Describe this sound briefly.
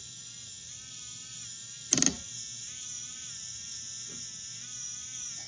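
Small feed motor of a PIKA 3D Pro printing pen running steadily as it pushes PLA filament through the heated nozzle, a faint whir that wavers slightly in pitch. A few short knocks from handling the pen and part.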